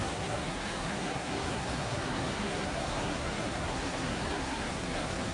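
Muddy floodwater of a swollen river rushing through the arches of a stone bridge: a steady, unbroken rush of water.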